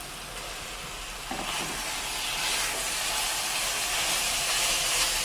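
Cubed goulash meat sizzling as it browns in a Petromax FT 4.5 cast-iron Dutch oven, stirred with a wooden spatula. The sizzle grows a little louder about one and a half seconds in.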